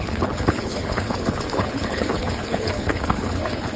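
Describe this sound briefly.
Pork estofado simmering in a pan of sauce: a steady, irregular crackle of many small bubbles popping.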